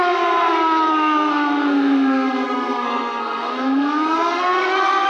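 Tsunami warning siren wailing: its pitch falls slowly for about three and a half seconds, then rises back up and holds, sounding the tsunami alert.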